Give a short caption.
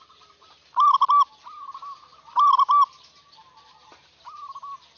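Local zebra dove (perkutut) singing in full voice.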